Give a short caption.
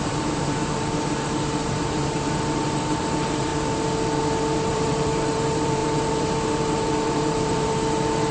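SCR rotary screw air compressor running steadily inside its sound-attenuating cabinet: a constant hum with a steady whine over it.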